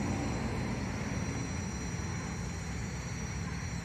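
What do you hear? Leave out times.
Electric bicycle's hub motor running with a steady whirring hum that slowly grows quieter.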